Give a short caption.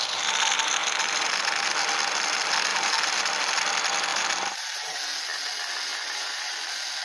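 Electric angle grinder spinning a CD in place of a cutting disc, grinding into a piece of wood. The steady grinding noise jumps abruptly in level several times.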